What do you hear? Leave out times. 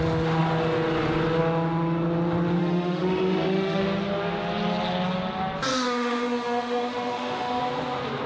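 Ferrari 550 GTS Maranello GT1's 65-degree 6-litre V12 running hard on track. Its note climbs and drops back in steps as it shifts up through the gears.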